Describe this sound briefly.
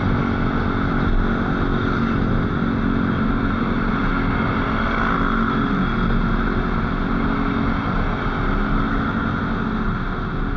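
Motorcycle engine running at road speed under a steady rush of wind and road noise, the engine note shifting a little with the throttle.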